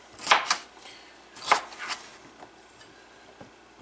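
Chef's knife chopping red potatoes on a plastic cutting board: four sharp knife strikes in the first two seconds or so, then a few faint taps.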